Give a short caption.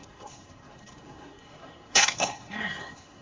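Steel four-way lug wrench clanging as very tight lug nuts are broken loose.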